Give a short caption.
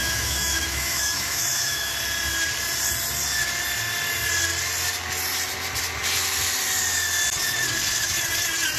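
Homemade mini lathe driven by a juicer motor, running with a steady high whine that wavers slightly in pitch.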